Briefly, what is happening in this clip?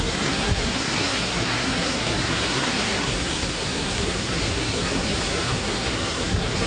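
Wind blowing steadily, an even rushing noise with a low rumble underneath and only slight slow swells.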